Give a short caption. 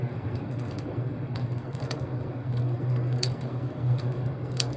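Tablets being pressed out of a plastic-and-foil blister pack: scattered sharp crackles and clicks as the pack is bent and the foil pops, over a low steady hum.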